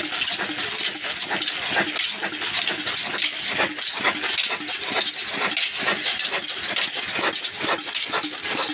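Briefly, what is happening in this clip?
Old black stationary diesel engine running steadily, its exhaust beating in a fast, even knock.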